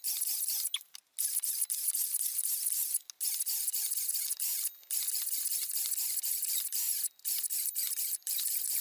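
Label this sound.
circular saw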